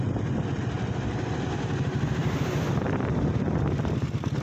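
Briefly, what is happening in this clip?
A two-wheeler's engine running steadily while riding along an open road, mixed with heavy wind rumble on the microphone.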